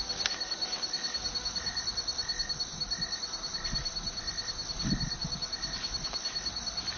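Night chorus of crickets and other insects: a steady high pulsing trill with a lower chirp repeating about every half second. A soft low thump sounds a little past the middle.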